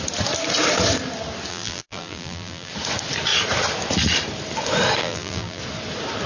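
Scattered clicks and rustles of handling beside a crackling campfire, with a knock about halfway through as a metal cooking pot is set down by the fire.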